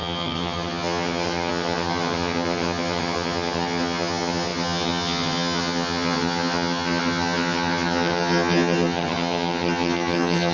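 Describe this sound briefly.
São Paulo Metro train running through the station: a steady rumble that builds as it approaches.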